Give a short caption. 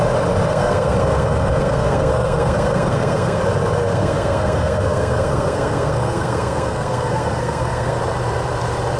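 Bodum electric kettle heating water: a steady rushing hiss and rumble that slowly fades.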